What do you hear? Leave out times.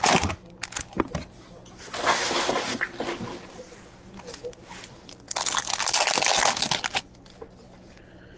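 A 2021-22 Upper Deck Series Two hockey hobby box being torn open and its foil card packs handled, with crinkling, tearing and scattered cardboard clicks and taps.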